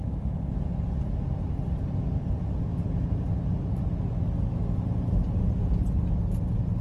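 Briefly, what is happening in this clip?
Semi truck cab at highway speed: steady engine drone and road noise, heard from inside the cab.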